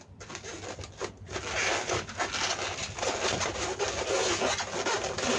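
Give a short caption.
Inflated latex modelling balloons squeaking and rubbing against each other as they are twisted and woven together by hand.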